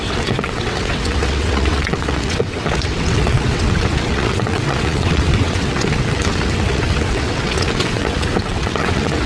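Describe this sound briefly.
Steady rain falling on wet forest floor, puddles and a plastic groundsheet, with many sharp individual drop hits over an even hiss.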